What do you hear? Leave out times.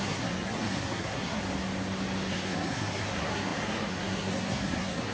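Rug-cleaning machine running steadily: a constant motor hum with an even hiss over it.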